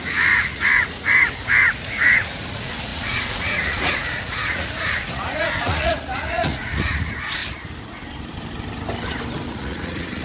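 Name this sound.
bird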